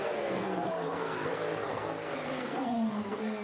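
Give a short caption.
IMSA race cars' engines at high revs passing by one after another, each engine note falling in pitch as the car goes past.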